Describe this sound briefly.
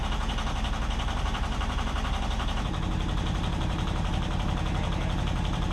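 Yanmar 2QM15 two-cylinder marine diesel running, heard close up through the open engine hatch.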